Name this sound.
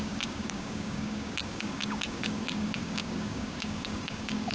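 chinchilla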